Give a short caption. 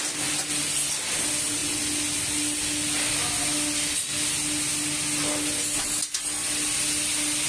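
Hydraulic press brake running: a steady motor hum with a constant low tone and a high whine over hiss.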